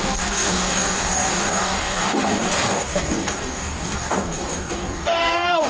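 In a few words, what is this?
moving truck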